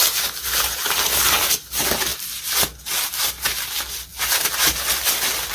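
White protective wrap crinkling and rustling as it is pulled off a new rifle handguard by hand, in irregular short bursts.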